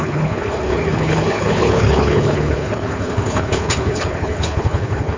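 Low rumble of a motor vehicle engine running nearby, swelling around one and a half seconds in. A few sharp clicks come near the end as shrimp are peeled by hand.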